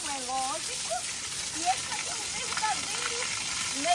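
Steady rush and splash of a stream of water falling from an outdoor shower spout onto a person and a wet rock floor.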